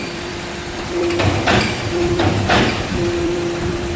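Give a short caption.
Automatic compressed earth brick machine (HBY4-10 interlocking clay brick press) running through a brick-making cycle: a string of loud metal clanks and knocks, about seven in all.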